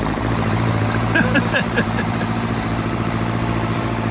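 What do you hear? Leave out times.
A passing boat's engine running with a steady low chug that sounds like a tractor engine.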